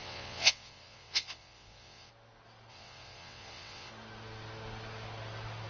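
Unsuppressed Umarex Gauntlet .30-calibre PCP air rifle firing a single shot, a sharp crack about half a second in, followed by two fainter clicks more than half a second later. A steady low mechanical hum runs underneath.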